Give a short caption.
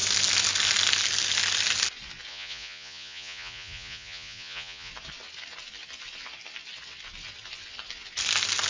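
Titan TTB583PMP submersible sump pump running with a low steady mains hum, pushing water up a flexible hose.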